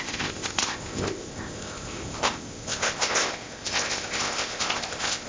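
Frozen mixed vegetables sizzling in a hot pot with peppers and onions, with a light hiss and scattered, irregular pops and crackles.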